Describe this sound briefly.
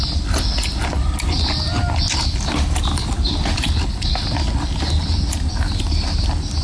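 Crisp crunching as raw cucumber and green papaya salad are bitten and chewed: many sharp, irregular crunches over a steady low rumble.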